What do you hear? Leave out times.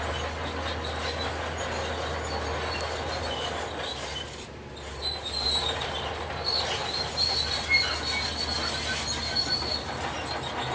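Heavy earthmoving machinery running, with a steady low engine drone and a metallic grinding clatter.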